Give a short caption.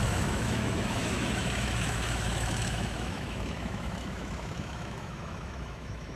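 Class 37 diesel locomotive's English Electric engine pulling Mark 2 carriages away, with the carriages rolling past.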